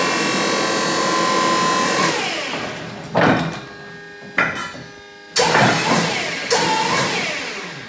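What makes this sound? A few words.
forklift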